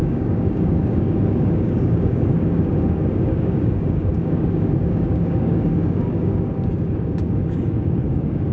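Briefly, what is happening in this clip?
Cabin noise of an Airbus A320 on approach, heard from a window seat beside the wing: a steady rush of airflow over a low rumble and the hum of its CFM56 engines.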